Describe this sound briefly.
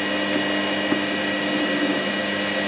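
Warco mini lathe running with a steady whine of several tones while centre drilling.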